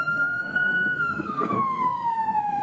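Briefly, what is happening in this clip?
Vehicle siren sounding a slow wail.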